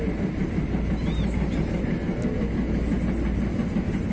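TE-90 light-rail train running along the track, a steady low rumble of wheels on rail with some clickety-clack. A faint brief high squeal comes through about a second in.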